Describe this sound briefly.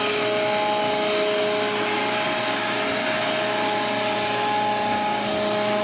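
The crane machinery of a giant grab dredger runs with a steady whine of several held tones while the grab bucket is held aloft and turned.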